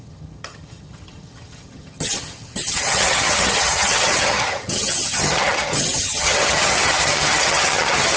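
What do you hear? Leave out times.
Paint spray gun on an extension pole hissing as it sprays the ceiling: a short burst.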